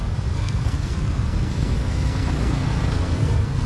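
Street traffic noise: a steady low rumble of motor vehicles, with one engine's hum standing out for a second or so in the middle.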